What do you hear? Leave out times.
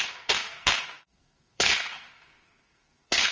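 Gunshots, each ringing out in a fading echo.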